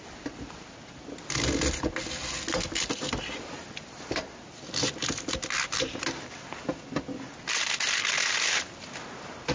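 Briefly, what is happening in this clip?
Close-up handling noises.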